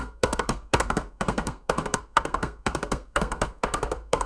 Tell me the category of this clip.
Sound effects > Animals